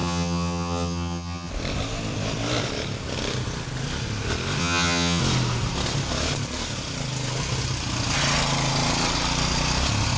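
Suzuki DR-Z125 dirt bike's single-cylinder four-stroke engine, bored up to 143cc, running as the bike rides toward the listener. It gets louder as the bike comes close, about two-thirds of the way through.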